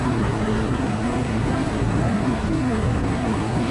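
Steady rumbling background noise with a hiss above it, unchanging throughout.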